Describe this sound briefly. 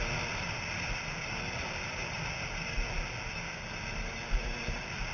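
KTM 200 SX two-stroke dirt bike engine running hard at speed, the pitch rising and falling with the throttle, under heavy wind rush on a helmet-mounted camera.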